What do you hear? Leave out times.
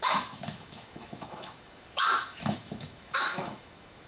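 Pug puppy barking at its own reflection in a mirror.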